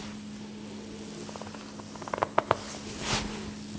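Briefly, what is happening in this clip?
A barber's hands at work in a head and back massage.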